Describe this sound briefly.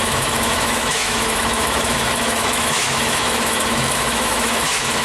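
Large vintage stationary air compressor with a big flywheel running steadily: a fast, dense mechanical clatter.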